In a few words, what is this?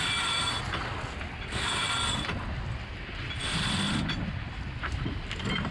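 halyard winch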